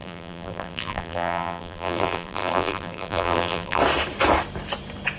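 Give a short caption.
Close-up eating sounds of spicy malatang noodles: wet chewing and smacking clicks throughout.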